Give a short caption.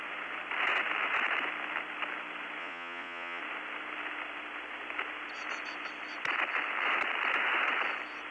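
Open radio channel between transmissions: a steady, narrow-band hiss with a low hum underneath, broken by occasional crackles and clicks.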